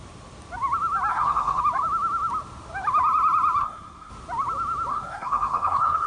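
Common loon tremolo: a rapidly wavering, laughing call, given in three bouts with short pauses between.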